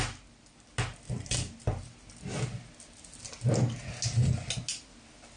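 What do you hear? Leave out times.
Plastic shrink wrap on an album box being poked open with a pen and torn, giving irregular crinkles and crackles mixed with handling knocks against the box.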